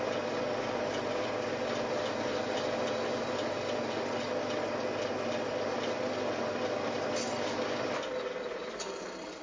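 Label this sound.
lathe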